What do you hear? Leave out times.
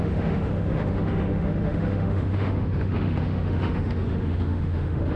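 Yamaha MT-series motorcycle engine running at a steady cruising speed, heard from the rider's seat with wind rushing over the microphone.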